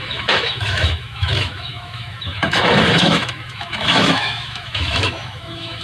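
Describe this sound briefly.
Hand trowel scraping and spreading wet cement on a concrete slab.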